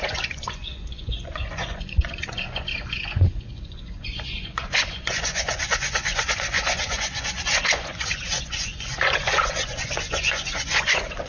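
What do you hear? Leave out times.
Stiff plastic scrub brush scrubbing crab shells in a basin of water: fast rasping strokes, with water splashing and trickling as the crabs are dipped and lifted.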